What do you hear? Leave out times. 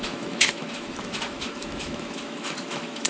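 Stick welding with a thin 1.6 mm rutile electrode: the arc crackling and hissing continuously, with scattered sharper crackles.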